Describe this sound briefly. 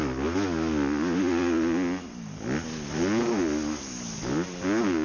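Honda CRF250R single-cylinder four-stroke motocross engine heard from the rider's helmet, revving hard and climbing in pitch through the gears.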